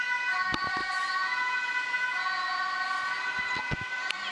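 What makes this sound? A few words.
ambulance siren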